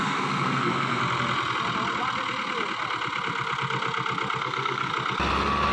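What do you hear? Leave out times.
Fiat 640 tractor's four-cylinder diesel engine working hard under load, straining to haul a loaded trolley up a muddy slope. Its pitch rises and falls a few times, and the sound changes abruptly several times.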